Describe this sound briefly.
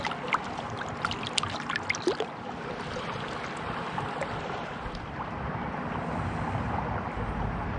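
Water splashing in the shallows as a hooked brook trout is brought in and landed by hand.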